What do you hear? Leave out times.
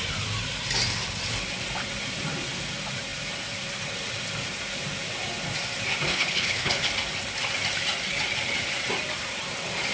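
Snail shells being handled in a steel bowl of water: scattered faint clicks over a steady background hiss.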